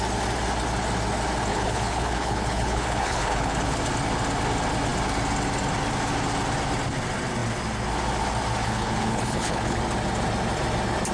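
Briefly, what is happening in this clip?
T-150K tractor's diesel engine running steadily, heard from inside the cab.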